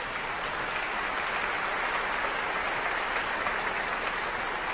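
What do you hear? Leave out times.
A concert-hall audience applauding.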